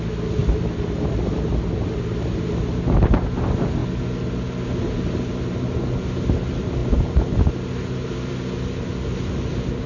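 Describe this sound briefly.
Bass boat under way on outboard power.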